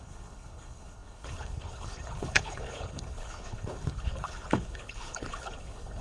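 Water splashing and slapping against the hull of a Neptun 22 sailboat under way, with irregular sharp slaps and a low wind rumble. It starts suddenly about a second in; before that there is only a faint steady hiss.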